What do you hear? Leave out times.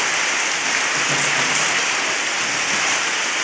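Steady hiss of water.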